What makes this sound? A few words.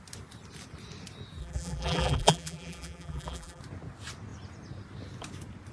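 hand bell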